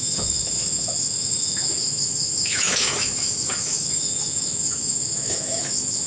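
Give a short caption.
A steady chorus of night insects chirring at a high pitch, with a fast pulsing beat in it. A few sharp clinks and knocks of dishes and utensils stand out over it.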